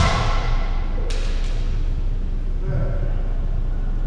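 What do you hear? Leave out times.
Bamboo kendo shinai clacking and tapping against each other at irregular intervals during sparring.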